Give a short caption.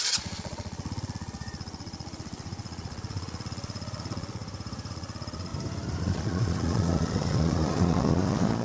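Small motorcycle engine starting: a few short rasping bursts.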